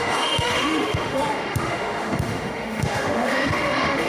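A basketball dribbled on a hard court, bouncing steadily a little under twice a second, with girls' voices chattering in the background.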